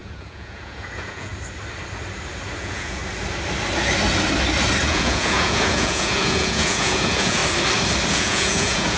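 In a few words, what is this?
freight train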